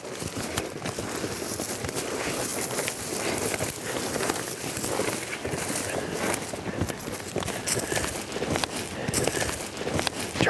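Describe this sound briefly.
Footsteps of several people pushing through low, dry tundra brush, with a continuous crunching and rustling of twigs and leaves.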